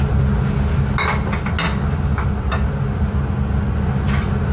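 A few light clinks and knocks of dishes being handled, the two clearest about a second and a half and one and a half seconds in, over a steady low hum.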